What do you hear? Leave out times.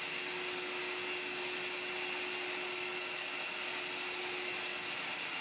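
HDPE silicon core pipe extrusion line running: a steady, unbroken machine whir and hiss with a constant high-pitched whine.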